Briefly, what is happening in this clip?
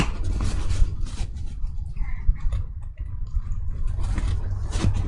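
Hands working a fabric backpack while a drone-mount kit is bolted through it: rustling and scraping of the padded nylon cloth with many sharp clicks and snips, in uneven bursts over a steady low hum.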